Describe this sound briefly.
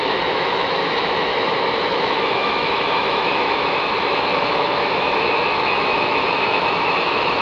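Metro train heard from inside the carriage while it stands at a station platform: a steady rushing hum of the train's equipment with faint whines that rise slowly in pitch, the whole growing gradually louder.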